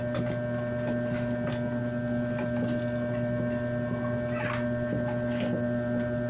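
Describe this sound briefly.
Steady electrical hum with a few faint clicks and rustles of wicker strands being woven in and out around the spokes of a basket base.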